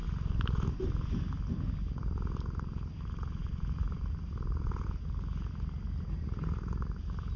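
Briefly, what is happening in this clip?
Stray cat purring steadily and close up while a hand strokes its chin and head.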